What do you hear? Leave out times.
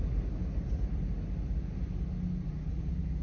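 Steady low rumble of a truck driving slowly, engine and road noise heard from inside its cab.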